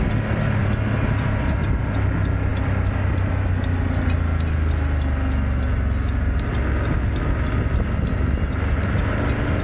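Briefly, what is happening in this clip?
Motorcycle engine running steadily while riding along at cruising speed.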